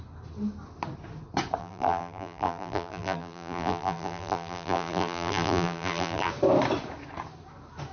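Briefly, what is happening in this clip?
Irregular clicks, taps and knocks of containers and utensils being handled on a countertop.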